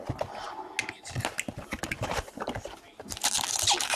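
Trading card box and pack wrappers being handled, torn open and crinkled, with a few sharp clicks and knocks; the crinkling gets denser near the end.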